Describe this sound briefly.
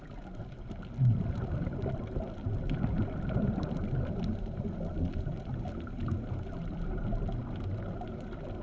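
Muffled underwater noise heard through a GoPro's waterproof housing.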